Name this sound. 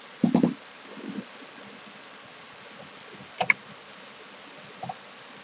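computer keyboard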